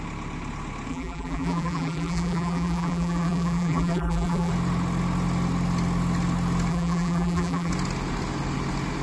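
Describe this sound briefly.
JCB 3DX backhoe loader's diesel engine running under load as the backhoe arm digs and swings soil.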